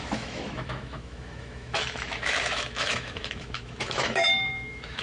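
Cardboard packaging being handled, with a stretch of rustling and tearing, likely a paper advent-calendar door being opened. Near the end a sharp click sets off a brief ringing ping, like a small hard object clinking.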